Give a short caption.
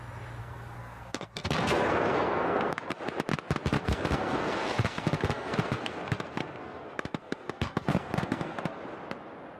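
A big load of firecrackers going off.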